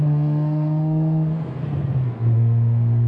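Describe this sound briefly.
Audi A4 wagon with an aftermarket exhaust, heard from inside the cabin.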